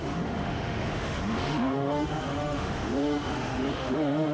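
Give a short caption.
Motocross bike engine heard from on board, revving up and dropping off again and again as the throttle is worked round the track.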